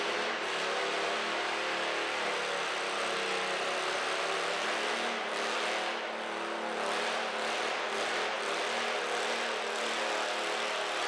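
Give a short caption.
Garden pulling tractor's engine running at high revs under heavy load as it drags a weight-transfer sled down a dirt track.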